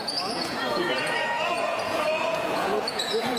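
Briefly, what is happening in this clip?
Spectators talking throughout a high school basketball game in a gym, over a basketball being dribbled on the hardwood court.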